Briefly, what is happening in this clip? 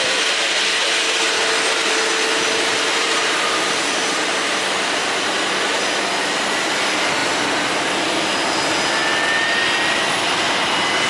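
Convair CV-340's twin Pratt & Whitney R-2800 radial piston engines running at taxi power, a steady propeller drone.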